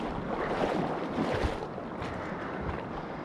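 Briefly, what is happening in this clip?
Shallow river water sloshing and splashing around a landing net as a netted trout is handled in the water, over the steady rush of the stream.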